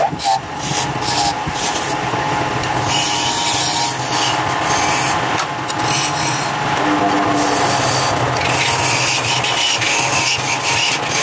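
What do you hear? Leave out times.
A hand-held turning tool scraping against a wooden vase spinning on a lathe: a rasping hiss that breaks off again and again as the tool comes off the wood, over the lathe's steady low hum.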